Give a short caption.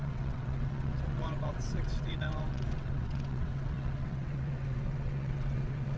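Car engine heard from inside the cabin, pulling at part throttle with its pitch rising.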